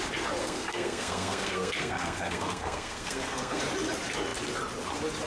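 Indistinct chatter of several people talking at a distance in a lecture room as a class breaks up, with a few scattered knocks and clicks.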